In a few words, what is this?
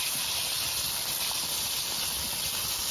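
sizzling oil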